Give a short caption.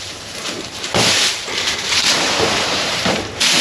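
A straw bale handled on a wooden stall's straw-bedded floor.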